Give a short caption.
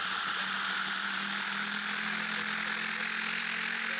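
Turbomeca Astazou turboshaft of an SA.318C Alouette II helicopter running on the ground: a high turbine whine that rises slowly in pitch over a steady rushing hiss.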